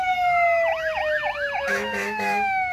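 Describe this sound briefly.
Several emergency-vehicle sirens wailing at once, their pitches rising and falling out of step with one another.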